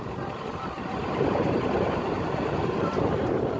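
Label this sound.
vehicle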